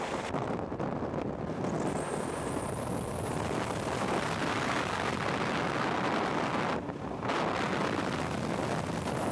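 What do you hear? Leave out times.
Skeeter bass boat running at speed.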